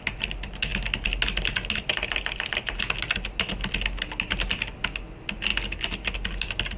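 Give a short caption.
Typing on a computer keyboard: quick runs of keystrokes in bursts, broken by short pauses.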